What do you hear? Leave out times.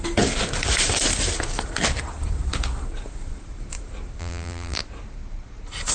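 Plastic sleeves of a DVD binder crinkling and rustling as it is handled and a disc is slid out of its sleeve, in two main bursts with a few sharp clicks between.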